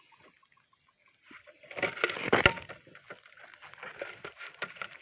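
Water sloshing and splashing in a wire-mesh fish trap full of live eels: quiet at first, then a loud burst of splashing with sharp clicks about two seconds in, followed by scattered smaller splashes and clicks.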